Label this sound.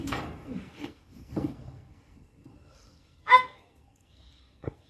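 thump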